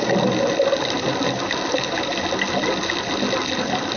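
Steady underwater hiss with scattered faint clicks and crackles, picked up by a camera in an underwater housing during a scuba dive.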